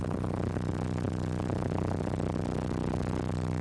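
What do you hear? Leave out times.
Wall of twelve DB subwoofers in the car's cabin playing a steady 31 Hz test tone, heard as a loud, unbroken drone with a dense stack of overtones.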